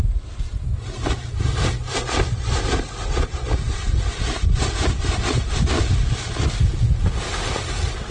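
Wind buffeting the microphone in uneven gusts, a low rumble with scattered faint taps and rustles.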